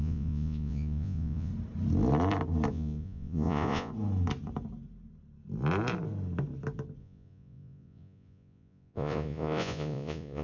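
Tuned Maruti Suzuki Baleno with a loud aftermarket exhaust, idling, then revved hard three times, each rev falling away into pops and crackles from an exhaust tuned for pops and bangs. After a quieter stretch, a sudden sharp rev near the end brings more crackles.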